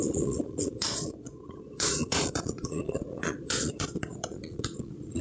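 Irregular soft taps and clicks, a few a second, as hands pat and press a ball of pumpkin and flour dough flat between the palms.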